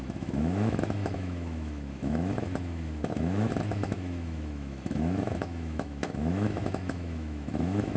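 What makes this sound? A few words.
rally car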